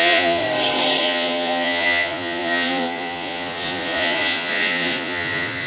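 Heavy diesel machinery working together: a gut ship's grab crane and a Kawasaki 90ZV wheel loader, the engine note rising and falling as they lift and push, over a steady high whine.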